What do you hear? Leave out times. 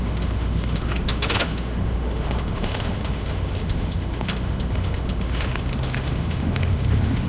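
Bicycle ride: a steady low rumble of tyres and wind, with a handful of sharp clicks and rattles scattered through.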